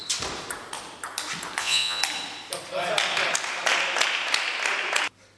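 Table tennis rally: the ball clicks sharply off paddles and table and shoes squeak on the court floor. The point ends in spectators applauding and shouting, which cuts off suddenly about five seconds in.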